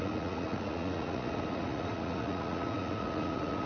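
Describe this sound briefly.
UH-1Y Venom helicopter's turboshaft engines and rotor running.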